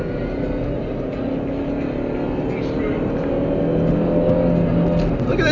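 Car moving at freeway speed, heard inside the cabin: a steady drone of engine and tyre noise with a few held tones that drift slightly lower in pitch, growing a little louder toward the end.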